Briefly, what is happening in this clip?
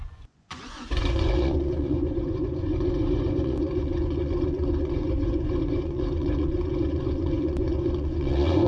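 Exhaust of a turbocharged 3.5 L V6 swapped into a 2001 Pontiac Grand Am GT, through an SLP exhaust.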